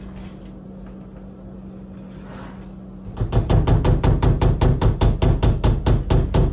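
A spatula stirs thick pound cake batter in a mixing bowl at a brisk, even pace, about four to five strokes a second, starting about three seconds in. Before that there is only a faint low hum.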